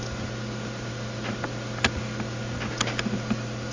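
A few sharp computer mouse clicks, the clearest about two seconds in and twice close together about three seconds in, over a steady low hum.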